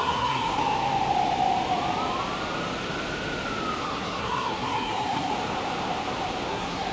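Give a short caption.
Emergency vehicle siren wailing, slowly rising and falling in pitch in long sweeps.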